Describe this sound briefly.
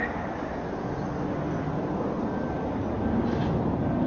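Airbus A320-211's CFM56 jet engines running loud during the landing rollout.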